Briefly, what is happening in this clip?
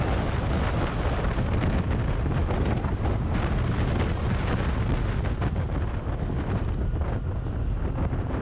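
Heavy wind buffeting on the microphone of a scooter ridden at about 70 to 80 km/h, a steady dense rush with road and engine noise underneath.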